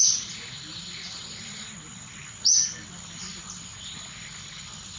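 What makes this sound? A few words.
bird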